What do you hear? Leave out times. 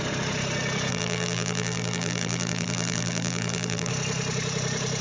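Kubota B26 tractor's diesel engine idling steadily, with no change in engine speed.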